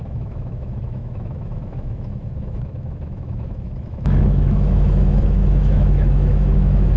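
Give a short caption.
Socata TB10 Tobago's four-cylinder Lycoming O-360 engine and propeller running at low power while the plane rolls out and taxis after landing, heard from inside the cockpit.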